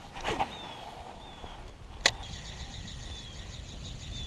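A swish about half a second in, then a sharp click as a spinning reel's bail snaps shut. The reel is then cranked slowly: a fine, even ticking with a faint short squeak about once a second.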